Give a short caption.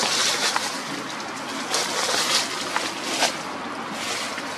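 Dry leaf litter rustling and crackling as a macaque rummages through it, with many small irregular crackles.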